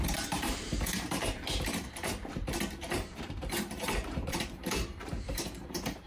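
Tools and car parts being handled, giving irregular light clicks and clinks several times a second.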